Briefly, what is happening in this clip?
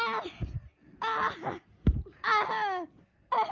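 Someone laughing hard in four high-pitched bursts.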